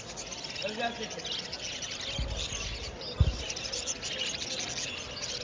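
A cage full of young budgerigars chirping and chattering together. There is a low rumble about two seconds in and a sharp low thump a second later.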